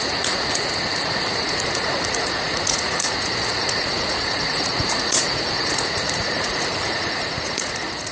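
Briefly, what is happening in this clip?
Steady high-pitched chirring with a fast even flutter, broken by scattered sharp clicks.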